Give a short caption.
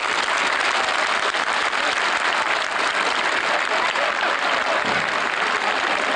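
Dense crowd hubbub: many people talking at once, steady and loud throughout.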